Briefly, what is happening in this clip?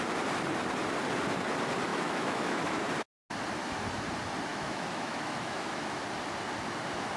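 Whitewater river rapids rushing over rocks, a steady, even noise.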